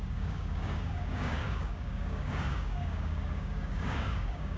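CFMOTO 1000 ATV's V-twin engine running cold on its stock exhaust, a quiet, muted sound, with three short throttle blips.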